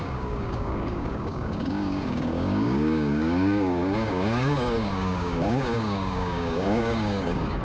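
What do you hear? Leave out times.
Dirt bike engine revving up and down over and over.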